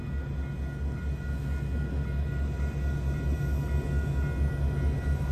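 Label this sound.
diesel locomotive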